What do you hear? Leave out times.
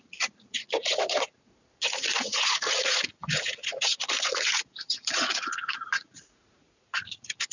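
Paper roses rustling and crunching as they are handled and pressed into place, in irregular bursts with a couple of short pauses.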